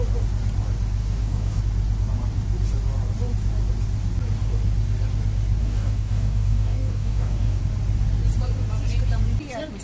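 Wind buffeting a smartphone microphone on the deck of a moving river cruise ship: a steady low rumble that stops abruptly about nine and a half seconds in, leaving faint voices.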